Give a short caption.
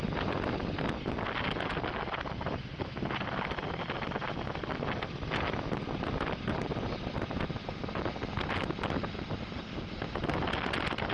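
Ducati Multistrada motorcycle engine running as the bike rides off slowly, with wind buffeting the microphone.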